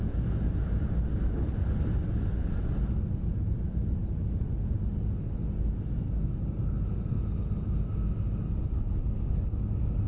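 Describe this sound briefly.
Shinkansen bullet train heard from inside the passenger cabin at high speed.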